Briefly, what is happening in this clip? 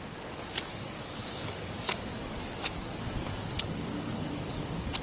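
Real Steel Bushcraft Plus Convex knife shaving thin strips off a wooden stick.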